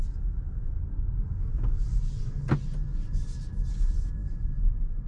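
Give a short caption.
Kia EV6 electric car heard from inside the cabin while driving slowly: a steady low rumble of tyres and road.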